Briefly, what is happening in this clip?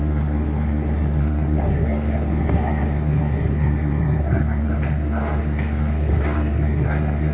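Small crawler excavator's diesel engine running steadily.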